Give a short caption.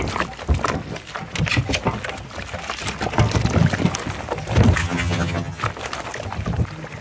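Soapy water sloshing and splashing as green coconuts are scrubbed and turned by hand in a large basin, with irregular knocks and thuds.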